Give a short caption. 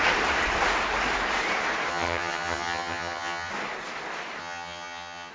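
A concert hall audience applauding.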